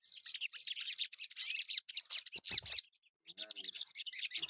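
Olive-backed sunbird (sogok ontong) singing fast, high-pitched chirps and twittering trills, pausing briefly about three seconds in before starting again.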